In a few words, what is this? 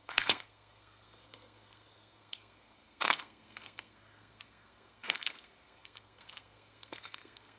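bicycle tools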